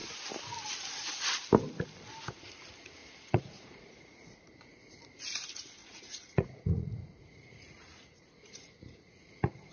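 Tall dry grass rustling and brushing against clothing as a person pushes through it, with a few sharp clicks or snaps of stalks spread through it.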